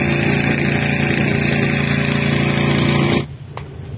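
A small engine running steadily at an even speed, cutting off suddenly about three and a half seconds in.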